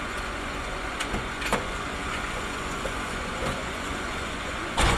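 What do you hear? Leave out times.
Steady running hum of a stopped car, heard from inside its cabin. A few sharp knocks cut through it.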